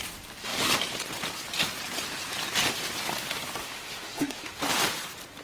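Crunching and rustling of dry vegetation in uneven strokes about a second apart.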